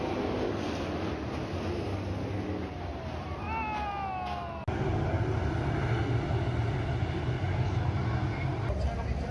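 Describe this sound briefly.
Dirt-track late model race cars running on the track, recorded from the grandstand.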